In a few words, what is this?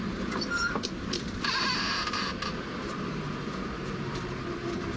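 vehicle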